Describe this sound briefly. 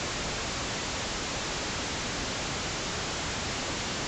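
Loud, steady static hiss with nothing else in it: the noise of a recording whose audio feed has dropped out.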